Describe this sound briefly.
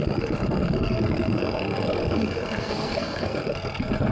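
Muffled underwater noise on a night dive, heard through a camera housing.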